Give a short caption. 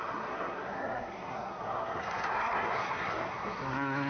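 Ferrari FF's V12 engine as the car drives by on a race circuit, fading in from silence.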